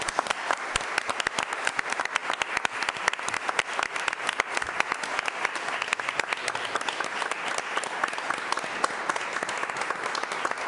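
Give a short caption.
Sustained applause from a room full of people standing and clapping at once, starting suddenly and holding steady.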